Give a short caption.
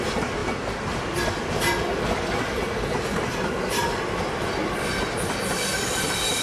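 Passenger train of DB regional coaches rolling past a platform: wheels clicking over rail joints and points.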